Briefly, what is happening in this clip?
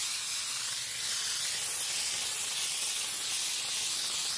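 Steam car-wash gun jetting steam onto a car's paint and glass: a steady, loud hiss.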